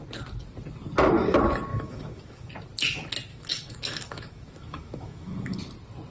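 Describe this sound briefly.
Close-up eating sounds: a fork clinking and scraping against a small stainless-steel bowl, with chewing and slurping of sauced penne pasta, coming in irregular short bursts.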